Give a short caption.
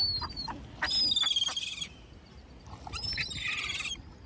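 Gull giving high-pitched calls.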